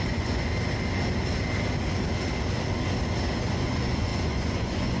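Steady, loud engine-room machinery noise: a constant low drone with a thin, steady high whine above it.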